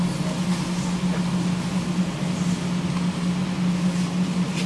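Steady interior noise of a tram, a constant low hum over an even background noise.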